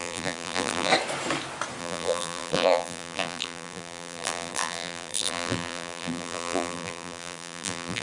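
A baby crawling up carpeted stairs: scattered soft taps and small short vocal sounds, with one louder cough-like sound about three seconds in.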